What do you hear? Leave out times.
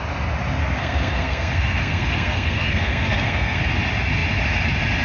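Passenger train running past on an electrified main line.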